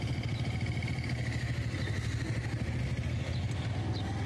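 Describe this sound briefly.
Small motor scooter engine running steadily at low revs as the scooter is ridden slowly down a steep ramp.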